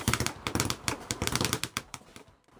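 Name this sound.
speed bag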